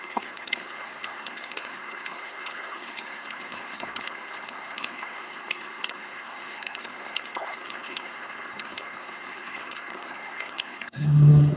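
Underwater reef ambience: a dense, irregular crackle of snapping shrimp clicks over a steady hiss. It cuts off abruptly near the end, followed by a short low hum.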